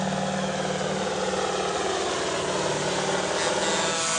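Heavy truck's diesel engine running steadily.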